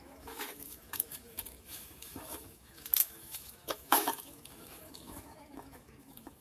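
Foam bead slime being squished and gathered up by hand, giving soft sticky crackles and scattered clicks, the loudest about three and four seconds in.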